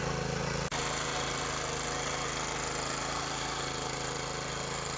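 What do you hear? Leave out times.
Small air-cooled petrol engine of a walk-behind power weeder running steadily under load while the tiller and its ridger attachment work through dry soil.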